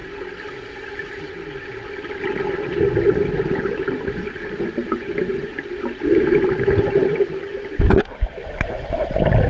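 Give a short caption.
Underwater sound in a swimming pool.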